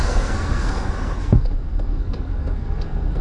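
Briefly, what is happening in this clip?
Inside a car's cabin driving on a wet road: steady engine and tyre rumble.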